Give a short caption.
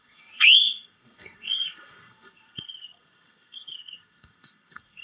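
Budgerigar calling.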